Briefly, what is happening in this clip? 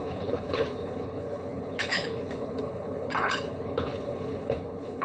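A metal spatula scraping and clinking against a wok as food is stirred and turned, in irregular strokes over a steady hiss.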